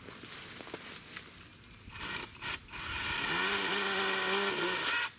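NaTiddy mini battery-powered chainsaw whining up to speed about two and a half seconds in and cutting through a Leyland cypress branch for roughly two seconds, then stopping abruptly. Before it come rustling branches and a couple of short bursts.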